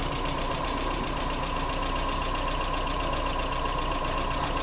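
A car engine running steadily, with an even hum.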